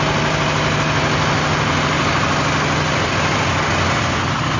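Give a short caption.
Engine of a small rubber-tracked crawler dumper running steadily while the machine drives and tips its cargo bed.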